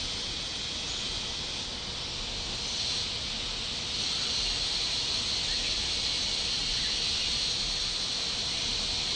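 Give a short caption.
Steady high-pitched drone of an insect chorus in the forest.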